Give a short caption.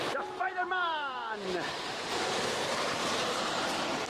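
Short excited shouts from people at a climbing obstacle.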